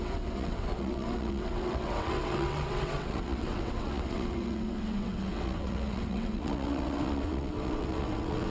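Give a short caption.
Holden LX Torana's 355 stroker V8 heard from inside the cabin at rally stage pace, its pitch climbing through the gears and dropping back again and again as the car accelerates, lifts and brakes.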